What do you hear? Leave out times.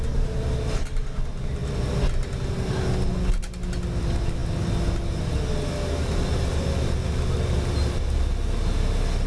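Cabin of a New Flyer D40LF diesel city bus under way.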